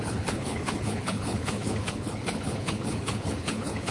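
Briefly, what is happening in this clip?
Twin-lane paper hamburger-box forming machine running at speed.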